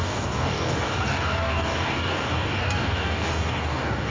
Grandview Ave, Ridgewood, NY, USA - Birds and Squirrels
Sounds of birds and a squirrel hopping around the microphone hiding nuts.
Recorded at Grover Cleveland Playground in Ridgewood, Queens.